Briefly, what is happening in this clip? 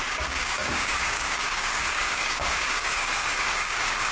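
Chicken balls in tomato and onion sauce sizzling steadily in a frying pan, with about four light clicks of a spoon against the pan as they are stirred.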